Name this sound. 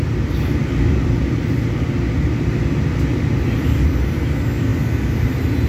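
light-rail train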